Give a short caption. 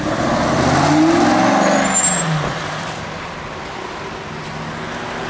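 Mansory-modified Aston Martin Vantage pulling away hard from a standstill.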